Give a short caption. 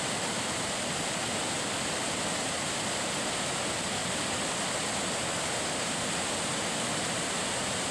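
Water pouring over a wide, low rock-ledge waterfall and smaller side cascades into a shallow pool: a loud, steady rushing.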